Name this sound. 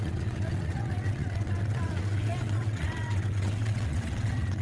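race car engine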